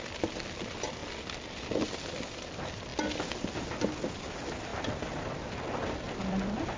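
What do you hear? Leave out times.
Spaghetti sauce sizzling in a metal pot, with a metal spoon clicking and scraping against the pot as it is stirred.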